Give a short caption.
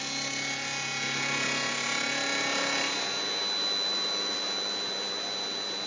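Routech OIKOS CNC machining center's spindle running at high speed with a steady high whine while its cutter machines a wooden beam.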